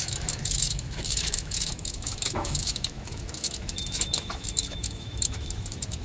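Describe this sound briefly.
Quarter-inch soft copper pipe being unrolled from its coil and laid straight on a concrete floor.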